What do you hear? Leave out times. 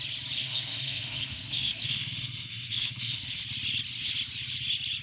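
A flock of mynas chirping and chattering without a break, many high calls overlapping into one dense mass that swells louder here and there. A steady low hum runs underneath.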